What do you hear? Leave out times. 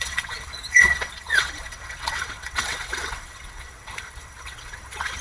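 Water sloshing and splashing as a dog wades through a small plastic paddling pool, pushing a large plastic play egg around.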